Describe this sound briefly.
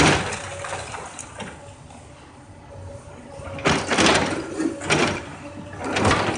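Komatsu PC200 excavator's diesel engine running steadily under load while its bucket smashes into a house.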